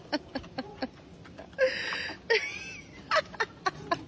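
Rapid clicks and knocks as a golden retriever hauls a big forked branch up onto a wooden deck: its claws and the branch tapping and scraping on the deck boards, about three or four knocks a second. A short human laugh or exclamation comes about two seconds in.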